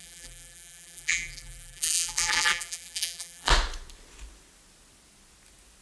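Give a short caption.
Painting tools handled on a hard tabletop: a clink that rings briefly, a quick cluster of rattling taps.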